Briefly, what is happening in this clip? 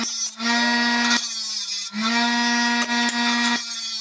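Bench grinder running with a steady hum while a piece of steel flat bar is pressed against the wheel to grind a bevel on its edge. The grinding hiss comes in several passes with brief breaks between them.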